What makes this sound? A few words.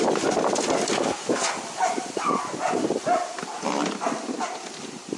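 dog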